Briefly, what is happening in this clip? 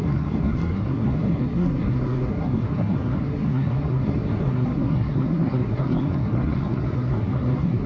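Jet airliner cabin noise on final approach, heard from a window seat beside the engine: a steady, low rumble of engines and airflow with no change.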